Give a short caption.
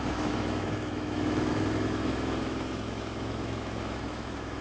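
Motorcycle engine accelerating through the gears.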